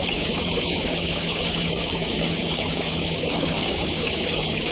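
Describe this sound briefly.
Water trickling steadily through a small ditch, with a constant high hiss over it.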